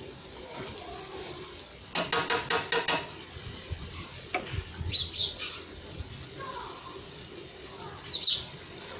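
Sweet potato leaves being stirred in an aluminium cooking pot over a steady hiss from the cooking pot. About two seconds in comes a quick run of about seven sharp knocks within a second, the utensil rapped against the pot.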